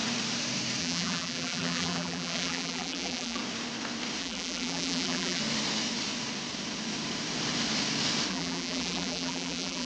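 Steady rushing hiss of truckmount vacuum suction and hot-water spray through a Zipper SS spinner carpet-cleaning wand being worked over commercial carpet, with a steady low hum underneath.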